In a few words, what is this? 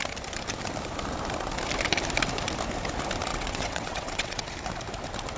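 pigeon flock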